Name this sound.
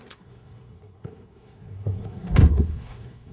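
car engine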